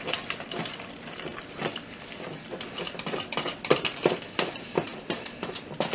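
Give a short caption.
Wooden spoon stirring a thick ricotta and spinach filling in a stainless steel bowl.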